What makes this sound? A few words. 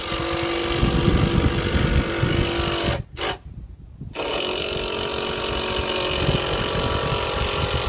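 power drill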